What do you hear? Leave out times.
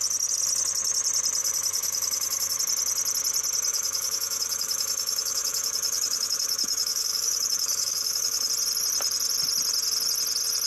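Toyota Starlet engine idling after a cold start on a booster, with a steady high-pitched whine over it that slowly drops in pitch.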